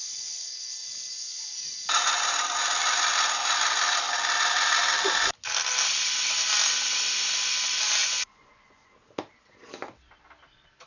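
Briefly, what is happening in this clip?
Band saw cutting a circle out of plywood: a steady, hissing rasp of the blade through the wood over a faint steady motor hum.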